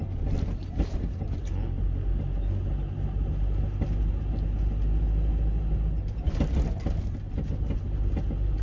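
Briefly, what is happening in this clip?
Truck engine and road noise heard from inside the cab while driving: a steady low drone, with a few short sharp noises over it.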